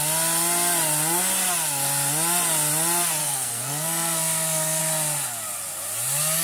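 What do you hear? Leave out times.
Chainsaw running hard, its pitch dipping and climbing back again and again as it works through wood.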